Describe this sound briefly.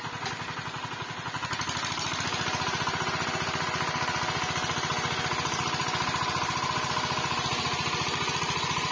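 Walk-behind power tiller's single-cylinder diesel engine running steadily with a fast, even knocking beat as its rotary tines work the soil.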